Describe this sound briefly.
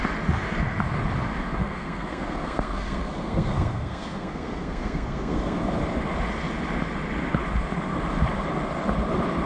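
Steady rush of a fast whitewater river rapid, with wind noise on the microphone and a few light knocks.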